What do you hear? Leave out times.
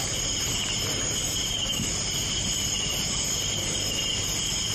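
Night insect chorus of crickets trilling steadily in several high pitches, one of them pulsing.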